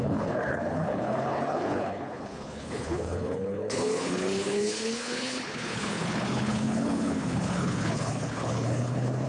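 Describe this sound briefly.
Renntech-tuned Mercedes E55 AMG's supercharged V8 revving and accelerating hard in several separate passes, its pitch climbing as it pulls away and falling off between runs.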